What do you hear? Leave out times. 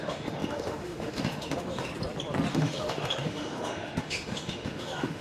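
Floorball game: players' voices calling and shouting over sharp clacks of sticks and the plastic ball.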